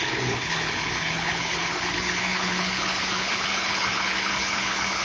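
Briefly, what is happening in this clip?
Countertop blender running at full speed, blending a batter of fresh corn kernels, eggs, milk, flour and condensed milk.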